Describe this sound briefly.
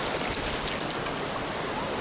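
Shallow surf washing and sloshing.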